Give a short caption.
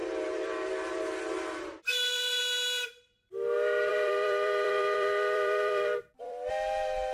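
A run of about fourteen different steam locomotive whistle blasts, spliced one after another with abrupt cuts.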